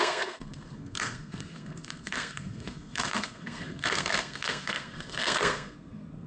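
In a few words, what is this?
sanding block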